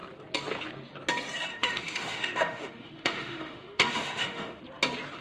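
Steel spoon stirring thick mutton korma gravy in an aluminium kadai, scraping through the curry and clinking against the pan about every second, six times in all.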